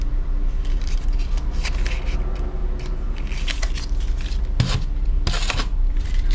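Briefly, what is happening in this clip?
Leather knife sheath being handled.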